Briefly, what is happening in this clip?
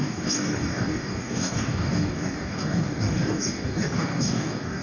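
Indian Railways goods train's covered wagons rolling past at close range: a steady rumble of steel wheels on the rails, with irregular clanks and clicks from the wheels and couplings.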